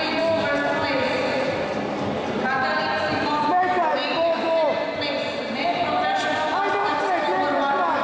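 Raised voices of coaches and spectators calling out over one another to the grapplers, unclear enough that no words come through.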